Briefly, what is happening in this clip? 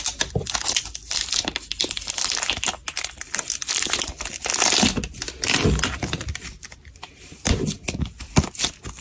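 Slime being squeezed, stretched and pulled apart by hand, making irregular crackling, tearing sounds, with plastic packaging crinkling.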